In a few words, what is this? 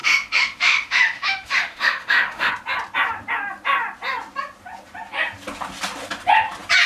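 dog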